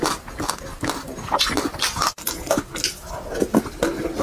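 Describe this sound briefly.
Close-miked mouth sounds of someone sipping and chewing a sesame-seed soup from a spoon: many sharp, irregular smacks and clicks with wet slurps.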